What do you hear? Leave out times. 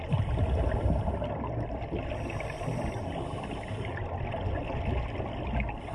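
Scuba breathing heard underwater.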